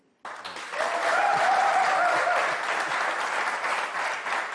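Studio audience applauding, starting suddenly about half a second in and running on loudly.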